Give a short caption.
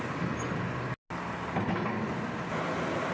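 Diesel engines of a log-handling excavator and a terminal tractor running, a steady mechanical din.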